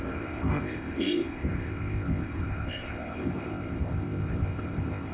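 Spinach-moong pakodas deep-frying in a large iron kadhai of hot oil: a steady sizzle as batter is dropped in by hand, over a low steady traffic rumble. A short vehicle horn toot sounds about a second in and is the loudest thing.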